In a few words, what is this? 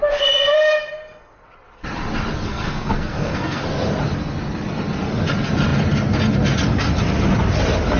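steam locomotive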